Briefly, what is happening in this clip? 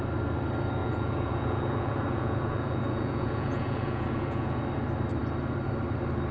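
Diesel-electric freight locomotives running.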